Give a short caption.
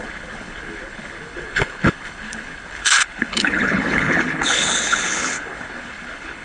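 Scuba diver breathing through a regulator underwater.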